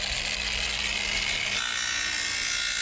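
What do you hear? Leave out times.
Variable-speed angle grinder running at a low speed setting, fitted with a 200-grit diamond polishing pad.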